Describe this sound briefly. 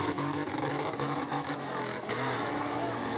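Off-road 4x4 engine revving hard as it pushes through deep mud, its pitch rising and falling again and again, with spectators' voices underneath.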